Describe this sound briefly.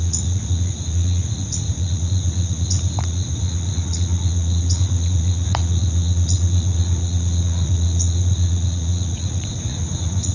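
Chorus of crickets trilling steadily at a high pitch, with a low steady hum beneath.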